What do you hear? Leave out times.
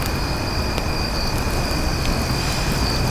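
Crickets chirping in a steady, unbroken trill, over a faint low rumble.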